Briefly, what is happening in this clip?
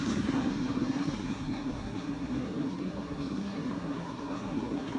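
Open-wheel modified race cars' engines running at pace-lap speed, a steady drone that fades gradually as the cars move off around the track.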